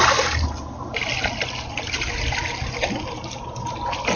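A hooked largemouth bass splashing and thrashing at the water's surface, in irregular bursts: a strong splash right at the start, a run of splashing about a second in, and another splash near the end.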